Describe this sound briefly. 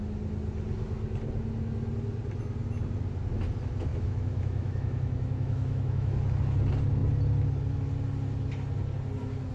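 Alexander Dennis Enviro400MMC double-decker bus heard from inside its saloon: a low hum at rest.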